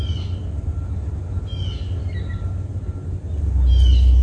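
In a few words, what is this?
bird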